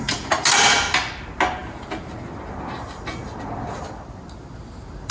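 Metal parts handled inside an aluminium oil pan: a few clanks, some with a brief metallic ring, the loudest a little over half a second in and another near the end.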